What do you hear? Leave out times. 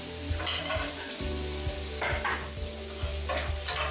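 Vegetables sizzling in a non-stick frying pan with no oil, being stirred.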